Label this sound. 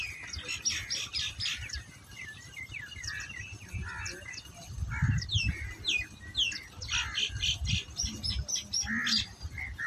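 birds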